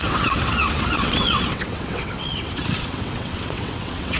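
Birds calling: a quick run of short, repeated honking calls for about the first second and a half, then one or two more a little later.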